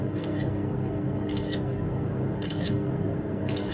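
Smartphone camera shutter sound, four quick double-clicks about a second apart as photos are taken one after another.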